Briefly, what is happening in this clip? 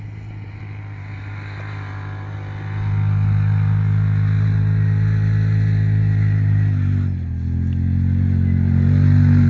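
A motor vehicle engine running with a steady low hum that shifts pitch in steps.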